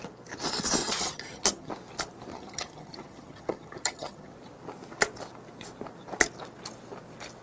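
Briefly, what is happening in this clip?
A person biting into and chewing whole steamed golden cuttlefish.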